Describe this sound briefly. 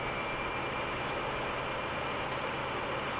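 Heavy tow truck's diesel engine running steadily.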